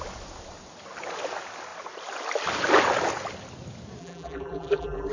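Lake water lapping and washing, with one swell rising and fading about three seconds in. A steady held note comes in near the end.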